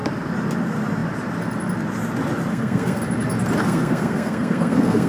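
Steady engine and road noise inside a city route bus while it is driving.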